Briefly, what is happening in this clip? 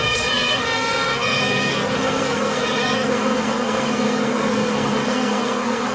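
A honeybee swarm buzzing in a steady low hum.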